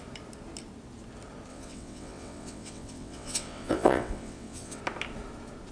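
Small steel parts of a French Charleville musket's flintlock being handled during disassembly: faint light metallic clicks and ticks, with a couple of sharper clinks about three and a half seconds in as parts are set down on the workbench.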